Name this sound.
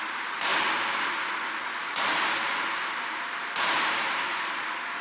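forging hammer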